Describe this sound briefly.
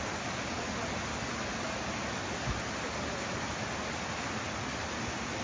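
Steady rush of a mountain stream flowing over rocks.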